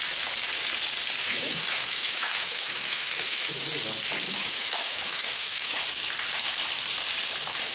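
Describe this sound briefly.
Water running and dripping down cave rock: a steady splashing hiss with scattered drip sounds throughout.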